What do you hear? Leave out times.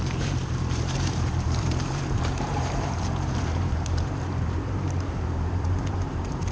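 Yamaha 190 FSH jet boat's inboard engine idling, a steady low hum.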